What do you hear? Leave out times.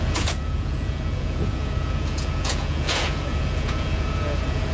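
Steady low machine drone with a faint whine, the running equipment around an aircraft door with a catering truck docked, overlaid by scattered metallic clicks and knocks of airline galley trolleys and tray racks being moved and latched.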